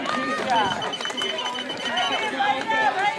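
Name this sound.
timing system beep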